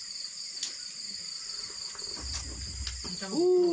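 Steady high chirring of night insects. A man makes a short voiced sound near the end.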